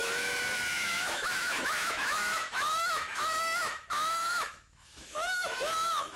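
Loud, high-pitched human screaming: one long held shriek, then several shorter cries with brief breaks between them.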